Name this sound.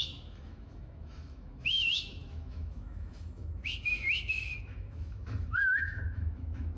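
human whistling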